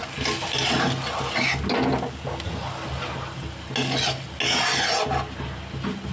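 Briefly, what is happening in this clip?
Spatula scraping cooked, dry saag across a metal kadhai as it is scooped out.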